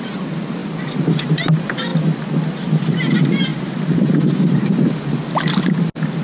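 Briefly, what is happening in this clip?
A hooked largemouth bass splashing and thrashing at the surface beside a kayak, in several short noisy bursts.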